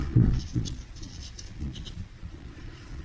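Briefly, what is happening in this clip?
Watercolor brush tip dabbing on paper in quick stippling touches: faint scratchy taps.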